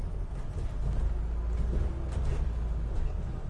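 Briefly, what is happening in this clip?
Alexander Dennis Enviro400 MMC double-decker bus pulling away from a stop, heard from inside the passenger cabin: a low engine and drivetrain rumble builds as it accelerates, with a few light clicks.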